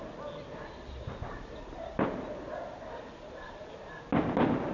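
Aerial firework shells bursting: one bang about two seconds in, then two louder bangs in quick succession near the end, each with a short echo.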